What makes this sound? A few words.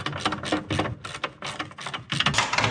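hand tools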